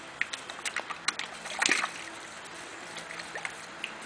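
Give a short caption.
Koi and other pond fish feeding at the surface on a floating food ball: irregular sharp smacks and splashes as they snap at it.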